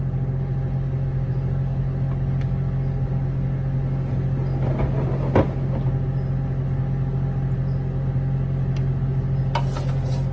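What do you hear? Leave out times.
Steady hum of a running motor at one constant pitch.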